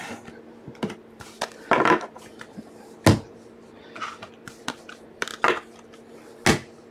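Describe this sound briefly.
Rigid plastic top loaders holding trading cards clacking against one another and onto a wooden desk as a stack is sorted and set down, in irregular sharp clicks.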